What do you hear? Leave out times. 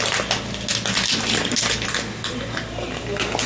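Cadbury Mr. Big candy bar's plastic wrapper crinkling faintly and irregularly as it is handled.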